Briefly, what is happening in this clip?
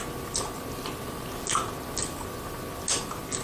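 Close-miked chewing.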